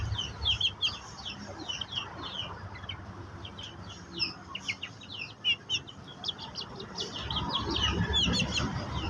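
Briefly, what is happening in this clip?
Chickens clucking on and off, against a steady run of short high chirps.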